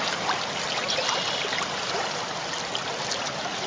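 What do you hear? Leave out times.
Steady outdoor rushing ambience on a nest-camera microphone, like wind or distant running water.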